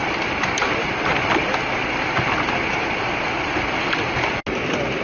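Steady rushing hiss of water spray and steam as firefighters douse a burnt-out car wreck, with a few faint clicks. The sound cuts out for an instant a little over four and a half seconds in.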